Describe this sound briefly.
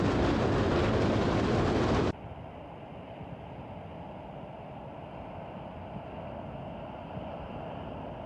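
Ocean surf breaking over a shallow rocky reef, with wind buffeting the microphone, loud and rough.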